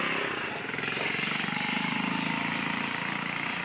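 A mass of fish thrashing and splashing at the water's surface, over a steady low rumble that swells and fades in the middle.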